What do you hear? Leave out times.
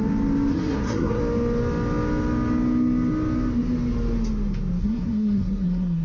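Cabin sound of a 2004 Honda Civic Type R EP3 race car's 2.0-litre four-cylinder engine at racing speed, held at high revs.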